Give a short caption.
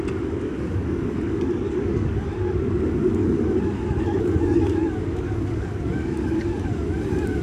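Electric motors and gearboxes of battery-powered radio-controlled scale crawler trucks whining as they drive over the forest floor.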